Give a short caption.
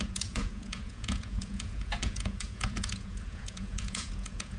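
Wood fire crackling in a log-burning stove: irregular sharp snaps and pops.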